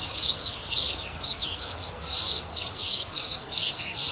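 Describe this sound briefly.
Small birds chirping: many short, high chirps, irregular and almost unbroken, over faint outdoor background noise.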